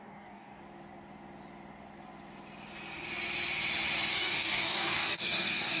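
A car approaching at speed for a crash test, its engine noise growing louder from about two and a half seconds in, with a high whine rising in pitch near the end.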